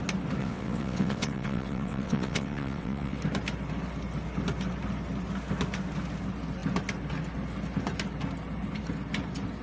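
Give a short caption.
Semi-automatic book-sewing machine running with a steady hum.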